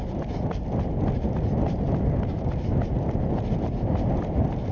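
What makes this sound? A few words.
footsteps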